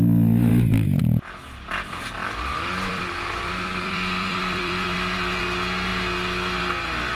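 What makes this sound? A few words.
dirt bike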